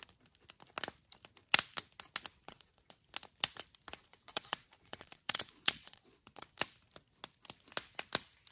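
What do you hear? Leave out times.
Log campfire crackling, with irregular sharp pops and snaps from the burning wood.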